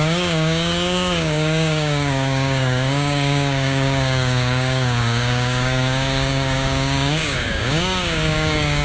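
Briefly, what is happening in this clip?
Chainsaw running in a felling cut through a standing tree's trunk, its engine speed dipping and recovering several times as the bar loads in the wood.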